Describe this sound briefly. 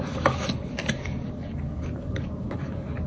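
Cardboard packaging, paper inserts and plastic wrap being handled: scraping and rustling with scattered light knocks.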